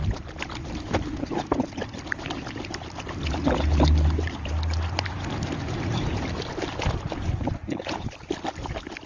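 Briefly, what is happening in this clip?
Kayak paddle strokes in canal water, with water pouring and dripping off the blades in an uneven rhythm, and now and then a low thud.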